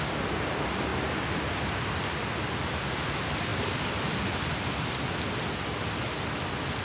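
Sea washing steadily on the shore: an even, unbroken hiss with no separate wave breaks standing out.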